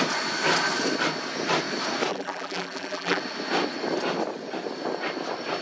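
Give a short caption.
Narrow-gauge K-37 class 2-8-2 steam locomotive working a freight train.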